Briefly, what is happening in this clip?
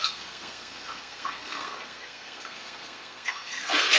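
Water being splashed onto a face over a bathroom washbasin.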